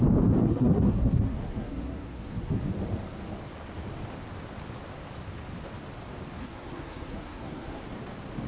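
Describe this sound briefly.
Thunderstorm soundtrack.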